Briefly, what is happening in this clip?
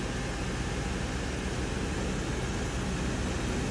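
Cabin noise of a Bell 430 twin-turbine helicopter in flight.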